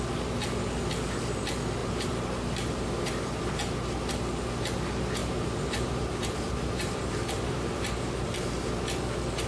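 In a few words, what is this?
cuckoo clock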